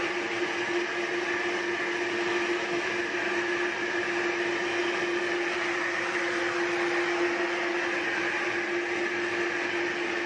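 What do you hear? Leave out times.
Handheld electric hair dryer running steadily while drying a small dog's fur.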